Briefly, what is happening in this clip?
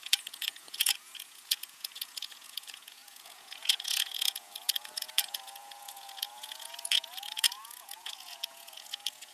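A hand file scraping across plum wood in short strokes.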